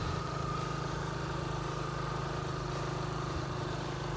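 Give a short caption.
A motor vehicle engine running at a steady low hum, with a faint wavering whine above it and a few short light clicks.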